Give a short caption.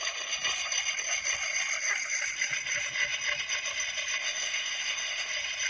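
A hand sharpening stone scraping steadily along a steel axe blade, honing the edge, with a ringing metallic tone in the rasp.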